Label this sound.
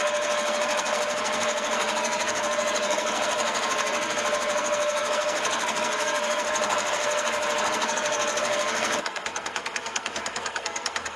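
milling machine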